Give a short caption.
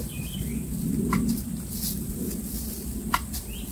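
Mostly quiet, with a few short sharp clicks and taps from a trash grabber and litter landing in a plastic trash can.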